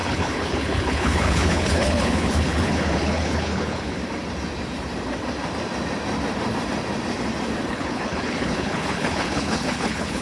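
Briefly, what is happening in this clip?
Freight cars of a Union Pacific manifest train rolling past close by.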